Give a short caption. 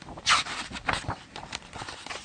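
Pages of a large hardback book being turned by hand: a run of paper rustles and swishes.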